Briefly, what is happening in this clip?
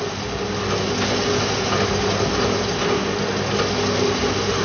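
Takyo TK15 electric forage chopper running with a steady motor hum while a banana trunk is fed in.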